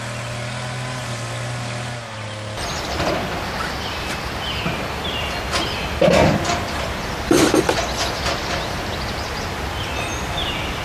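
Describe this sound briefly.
Curved corrugated steel building panels clanking, scraping and knocking as they are handled and fitted together.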